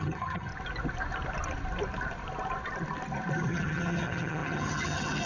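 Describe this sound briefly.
Scuba regulator breathing heard underwater.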